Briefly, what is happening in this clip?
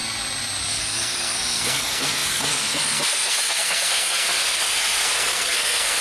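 Diesel truck engine revved hard and held, giving a loud steady rushing exhaust.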